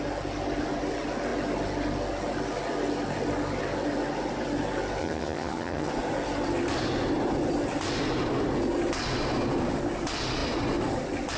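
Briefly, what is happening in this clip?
Electro-hydraulic converted 3-ton forging hammer striking.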